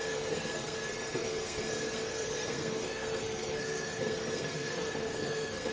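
Electric nail drill (e-file) running at a steady high pitch while its bit files a gel-coated fingernail, over a constant rushing hiss.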